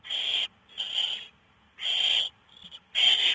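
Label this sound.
barn owl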